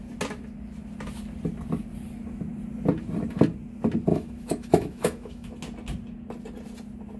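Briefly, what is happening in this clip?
Irregular clicks and knocks of hand tools, a socket on an extension, against the plastic agitator and metal hardware of a top-load washer, some in quick clusters, over a steady low hum.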